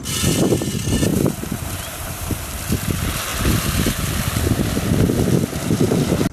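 Dry basmati rice pouring from a bag into an aluminium pot of water: a steady hiss of falling grains that stops abruptly near the end.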